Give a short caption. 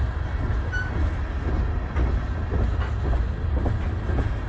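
Freight train cars (tank cars and covered hoppers) rolling past close by. A steady heavy rumble runs throughout, with the wheels clacking over the rail joints.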